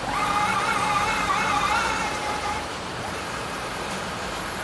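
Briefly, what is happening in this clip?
Portable line boring machine running with a tap in its spindle, threading a hole in a steel block.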